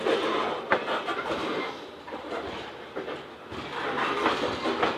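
Freight train of covered hopper cars rolling past, its steel wheels rumbling on the rails, with sharp clacks at the start and about a second in.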